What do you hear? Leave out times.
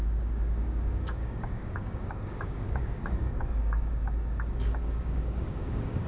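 Scania R410 truck's 13-litre straight-six diesel running under way while hauling a loaded tanker, a steady low rumble that swells and eases several times.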